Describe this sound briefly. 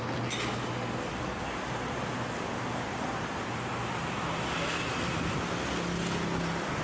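Road traffic noise: motor vehicle engines running nearby.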